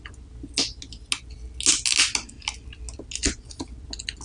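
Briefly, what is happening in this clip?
Adhesive battery pouch in an ASUS Zenfone 9 being peeled up while the battery is pried out of the frame: faint scattered crackles and clicks.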